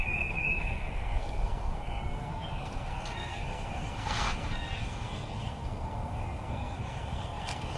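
Outdoor woodland ambience: a steady low rumble with faint bird calls, a brief rustle about four and a half seconds in, and a few light clicks near the end.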